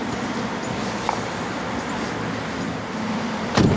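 A person climbing into a car's rear seat, over a steady background hum, with a small click about a second in. Near the end comes a heavy thump as the rear door shuts.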